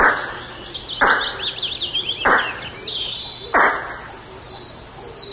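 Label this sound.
knocking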